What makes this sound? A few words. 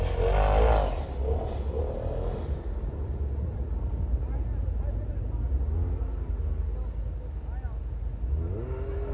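UTV engine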